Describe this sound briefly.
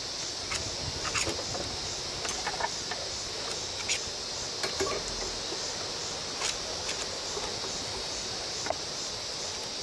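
Copper Mine Model 102 handheld copper wire stripper, with insulated wire being pulled through its blade by hand.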